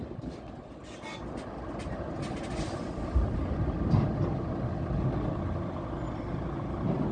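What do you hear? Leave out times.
Diesel engine of a heavy tractor unit running steadily.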